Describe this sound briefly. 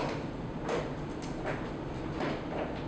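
Footsteps of shoes on a hardwood floor, walking away.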